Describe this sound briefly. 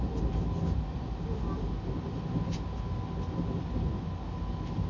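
Electric commuter train running along the track, heard from its driver's cab.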